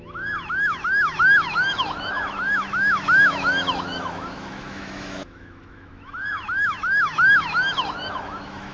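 Police car siren on a fast yelp, rising and falling about three times a second, in two stretches broken by a sudden cut about halfway through, over a steady low vehicle hum.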